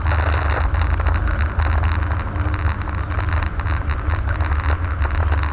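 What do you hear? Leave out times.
Bicycle riding noise on pavement: a steady low rumble on the camera's microphone, with light rattling and scraping from the bike.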